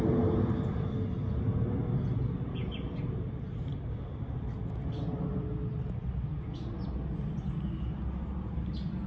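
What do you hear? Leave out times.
Airbus A320-232 airliner's twin IAE V2500 turbofans passing overhead as a low rumble that fades steadily as the jet climbs away. A bird chirps over it.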